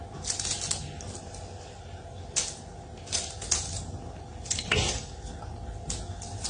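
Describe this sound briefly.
Light rustling and crinkly scratches as kittens bat at a feather wand toy on a fur rug: half a dozen short bursts over a faint steady hum.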